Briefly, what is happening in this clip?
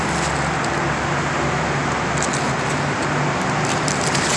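Steady outdoor hum of distant traffic.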